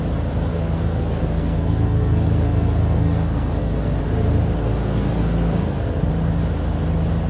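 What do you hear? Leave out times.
Diesel engine of a truck-mounted loader crane running steadily, a low hum whose pitch shifts slightly now and then as it drives the crane.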